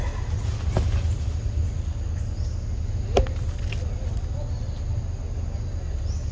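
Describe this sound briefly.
Macaques moving through tree branches.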